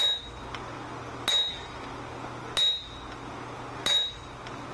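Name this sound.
sledgehammer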